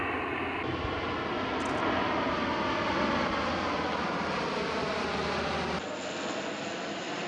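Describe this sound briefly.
C-130 Hercules turboprop engines droning as the aircraft passes overhead, the pitch of the propeller drone falling slowly.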